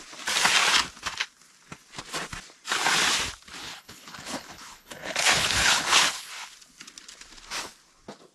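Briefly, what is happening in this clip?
Shovel digging and scraping into thawing snow piled against a log cabin's base.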